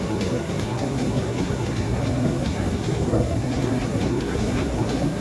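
Steady low rumble of a boat under way at sea, with faint scattered light clicks.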